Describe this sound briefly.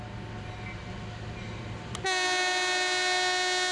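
Approaching diesel freight locomotive, its engine rumble growing louder.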